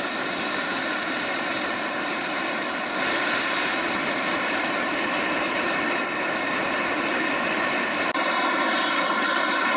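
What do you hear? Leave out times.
Gas blowtorch flame burning steadily as it heats a brass adapter being silver soldered onto a speedometer inner cable.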